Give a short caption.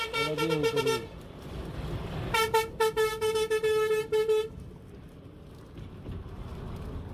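A vehicle horn sounding in two loud, pulsing blasts at one steady pitch.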